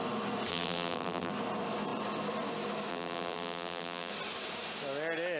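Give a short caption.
Amada Brevis laser cutting machine running a cutting program: a steady machine hum with several held tones, broken by bursts of hissing that start and stop several times as the head cuts holes in the sheet-metal box.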